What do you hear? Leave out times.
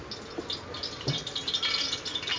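Cooking oil poured from a plastic jug into a metal wok, trickling and splashing.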